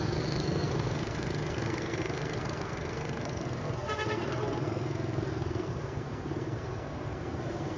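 Road traffic with vehicle engines running steadily, and a short horn beep about halfway through.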